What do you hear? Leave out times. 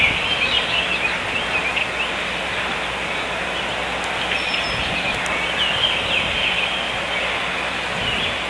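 Great blue heron nestlings making a mewing or snoring sound: many short, high calls, repeated throughout.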